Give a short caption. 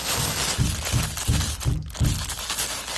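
Clear plastic wrap crinkling and rustling as it is pulled around a stuffed sandwich and pressed tight, with sharp clicks.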